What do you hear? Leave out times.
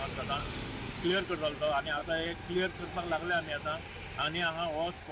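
A man talking over street noise.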